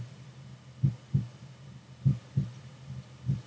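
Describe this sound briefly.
A heartbeat: low double thumps (lub-dub) repeating at a slow, even pace over a faint steady hum.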